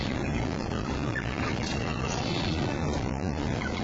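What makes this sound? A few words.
bird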